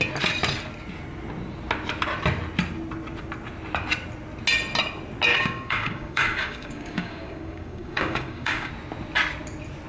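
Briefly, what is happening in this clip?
Table knife cutting through soft steamed dhokla, its blade ticking and scraping against the metal tray beneath. It makes scattered light clicks.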